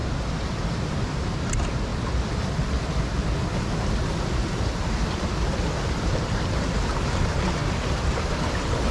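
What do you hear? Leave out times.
Steady rush of a mountain creek flowing over granite boulders, with a deep rumble under it.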